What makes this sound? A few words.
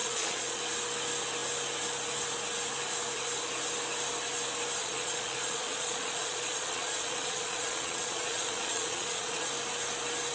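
knitting machine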